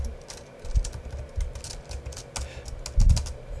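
Computer keyboard typing and deleting: a run of irregular key clicks, with a low thump a little after three seconds in.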